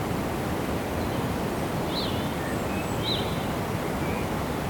Fermignano PU, Italia - Sosta nel sentiero
Ho usato uno Zoom H2n con il filtro antivento nuovo di pacca.